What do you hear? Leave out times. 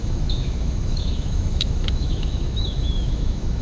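A few sharp taps of a Eurasian jay's bill on a plastic feeder tray as it feeds, faint over a steady outdoor hiss.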